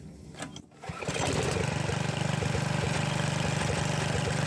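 Briggs & Stratton 190cc single-cylinder pressure washer engine started, catching about a second in and then running steadily with a fast, even firing beat.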